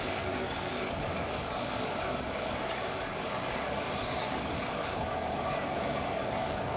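Jet engines running steadily: a loud, even rush with a steady hum through it.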